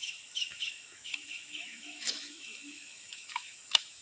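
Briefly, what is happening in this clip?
Small birds chirping repeatedly over a steady high hiss, with two sharp clicks.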